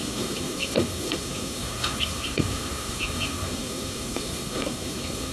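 Young chickens close to the microphone: a few sharp taps, the loudest about half a second in, as a chicken pecks at and around the camera. Faint short high peeps come now and then.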